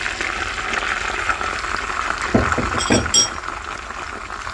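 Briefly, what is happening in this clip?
Eggs frying in hot oil in a nonstick frying pan.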